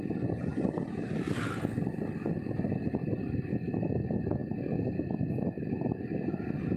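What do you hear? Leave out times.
Steady road and engine rumble heard from inside a moving car's cabin.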